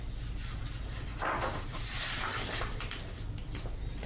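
Paper rustling as a sheet of instructions is handled and a page is turned, with a soft knock about one and a half seconds in, over a low steady hum.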